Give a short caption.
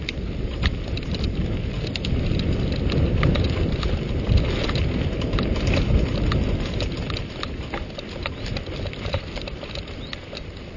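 Mountain bike riding over a rough grass trail: a low rumble from the tyres and frame, with many scattered clicks and rattles from the bike.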